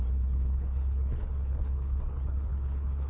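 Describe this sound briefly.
Steady low rumble of the vehicle carrying the camera as it drives along.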